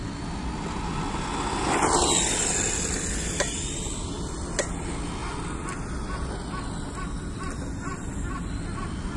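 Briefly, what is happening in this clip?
Radio-controlled model rally car with a stock electric motor running on asphalt.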